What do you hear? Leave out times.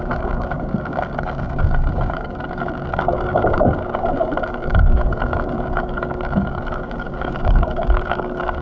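Muffled underwater sound from a GoPro in its housing: a steady machinery hum, with a few dull thumps and knocks.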